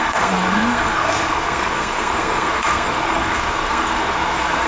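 Metal ladle clinking against a steel wok while stirring, two sharp clicks about two and a half seconds apart, over a low steady hiss.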